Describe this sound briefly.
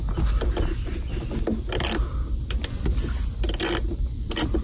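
Hand ratchet with a 7 mm socket clicking in short runs, with light metal clinks, as the rear speaker's mounting screws are worked loose.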